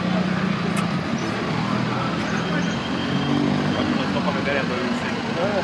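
SUV engine running at low speed as the vehicle pulls up, with people chattering around it. A sharp click about half a second in.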